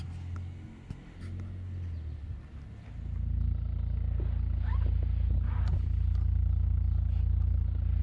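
Proton Waja's aftermarket S-Flow exhaust with extractors running. For about three seconds it is heard from farther off as a wavering low rumble, then it is heard close up at the tailpipe as a loud, steady, deep drone.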